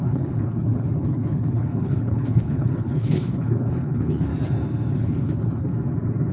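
Steady low rumble throughout, with a short scraping rustle about three seconds in as the roast and probe wire are handled on the metal grate.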